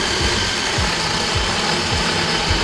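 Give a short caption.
Power saw running steadily as it cuts a tree branch.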